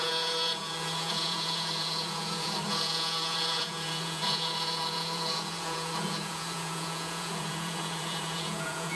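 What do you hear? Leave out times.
The 775 spindle motor of a desktop CNC router running steadily while its bit carves a workpiece turning in the rotary axis.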